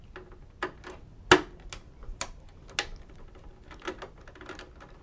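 A screwdriver working small screws on the metal shields and chassis of a Tektronix 468 oscilloscope: a dozen or so irregular sharp metal clicks and ticks, the loudest about a second in.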